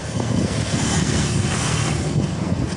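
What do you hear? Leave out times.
Continuous rumble of wind on the microphone and road noise while riding a bicycle, with traffic going by.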